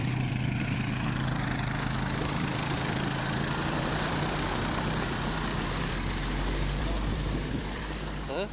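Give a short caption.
A small engine running at a steady speed while under way, with a rushing noise of wind or water over it.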